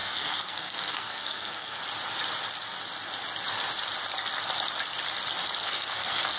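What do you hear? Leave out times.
Chicken pieces deep-frying in hot oil in a non-stick pan: a steady sizzle of bubbling oil, with three short knocks spread through it.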